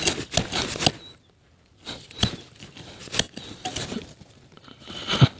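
Irregular bursts of rustling and tearing, broken by several sharp snaps, with short pauses between the bursts.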